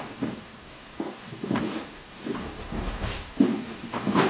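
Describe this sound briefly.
Savannah cats scrambling and pouncing after a string toy: an irregular run of soft thumps and scuffs from paws landing on carpet and a mattress.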